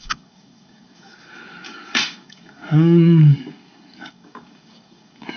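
A single sharp click of metal belt buckles being handled on a wooden tabletop, followed about a second later by a man's short hummed 'mm'.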